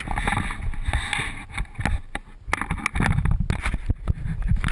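Irregular knocks, clicks and rubbing from a GoPro in its housing being handled and turned over, over a low rumble.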